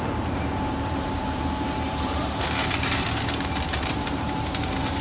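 Steady hum of the granulating machine's water chiller, kept running. From about two and a half seconds in, water pours and splashes out of the tilted granule basket into a plastic crate.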